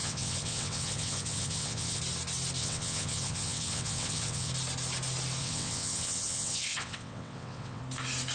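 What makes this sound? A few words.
abrasive cloth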